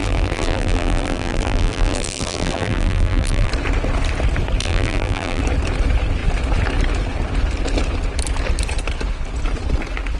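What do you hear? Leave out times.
Mountain bike ridden over a rocky dirt trail: steady wind buffeting on the microphone, with tyres on loose gravel and the bike rattling in many small clicks over the bumps.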